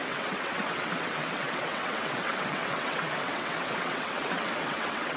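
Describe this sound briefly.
A small woodland stream tumbling over rocks in little waterfalls: steady rushing water.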